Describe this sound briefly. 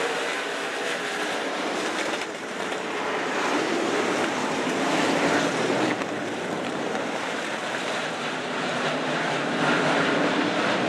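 A pack of dirt-track modified race cars racing at speed, their V8 engines running together in a loud, dense drone. The engine pitch rises and falls as the cars pass and go through the turns.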